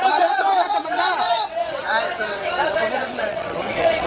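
Several voices calling and shouting over one another without a break: photographers calling out to the stars at a red-carpet photo call.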